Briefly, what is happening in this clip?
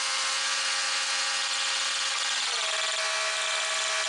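Arc welding on a skidder grapple's steel eyelet: a steady crackling hiss with a hum underneath.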